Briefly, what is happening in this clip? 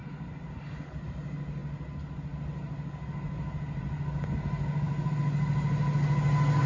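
Freightliner diesel locomotive approaching at the head of a container train.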